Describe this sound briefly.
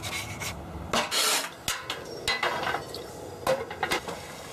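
Food-prep handling sounds: a run of sharp clicks and knocks from utensils, plastic containers and bags being worked.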